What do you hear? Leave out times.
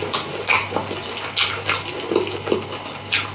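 Close-miked chewing of soft, wet food (rice and beans porridge).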